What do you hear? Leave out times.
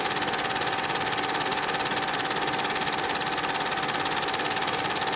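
Cine film projector running: a steady, fast mechanical clatter with a constant tone running through it.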